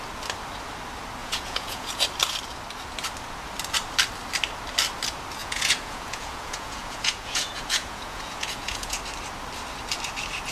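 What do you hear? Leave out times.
Kitchen knife cutting into a raw green bell pepper held in the hand: irregular crisp snaps and clicks as the blade breaks through the firm flesh.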